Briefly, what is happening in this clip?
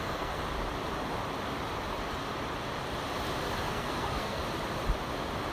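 Ocean surf breaking and washing up the beach, a steady rush of waves.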